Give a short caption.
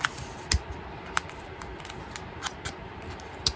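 Plastic-sleeved photocards being flicked off a stack and laid onto another pile one at a time.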